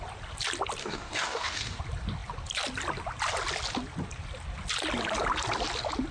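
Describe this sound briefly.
Kayak paddle strokes in calm river water.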